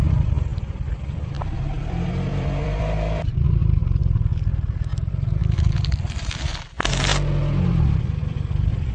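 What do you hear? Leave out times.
A car's engine running low while its tyre rolls over items on asphalt, crushing plastic toothpaste tubes and a foil-wrapped chocolate bar with crackling, crunching and a few sharp cracks.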